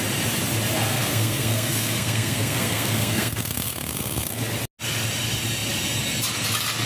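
MIG welding arc tack-welding twisted square steel bars onto a steel grating: a steady sizzling hiss over a low hum, cut off for an instant about four and a half seconds in.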